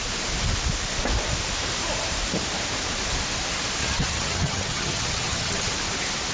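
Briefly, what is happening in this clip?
Steady hiss of a small camera microphone.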